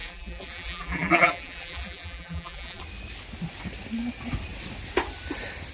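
A sheep bleats once, briefly, about a second in, over the dry rustle of hay being pushed into a metal hay rack.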